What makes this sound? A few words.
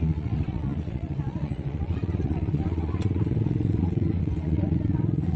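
engine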